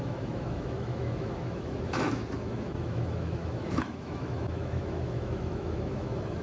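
Steady mechanical hum and rushing noise, with two short knocks or clatters about one and a half and three and a half seconds in.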